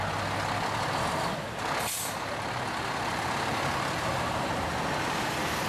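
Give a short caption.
Fire rescue truck's diesel engine running as it pulls out and turns onto the road, with a steady rush of noise throughout.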